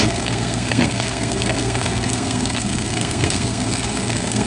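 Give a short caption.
Foaming cleaning product in a glass beaker fizzing steadily and faintly as its bubbles rise and pop while it reacts with the test liquid.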